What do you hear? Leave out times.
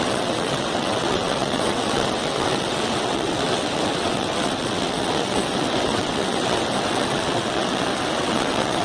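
Whitewater river rapids rushing over and between boulders: a loud, steady, unbroken rush of water.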